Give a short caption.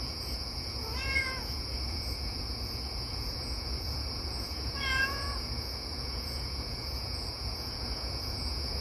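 Crickets chirring in a steady high chorus over a low background rumble.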